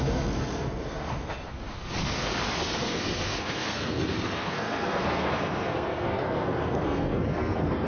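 Loud, steady rushing noise that becomes louder and brighter about two seconds in.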